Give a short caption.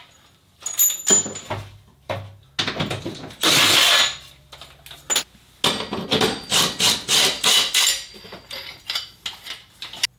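Repeated short runs of a cordless impact wrench undoing bolts under the car during rear subframe and differential removal, between clanks and knocks of tools and metal parts.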